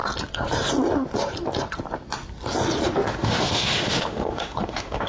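Close-miked chewing of saucy food, with wet mouth clicks and lip smacks, and a brief breathy hiss a little past halfway.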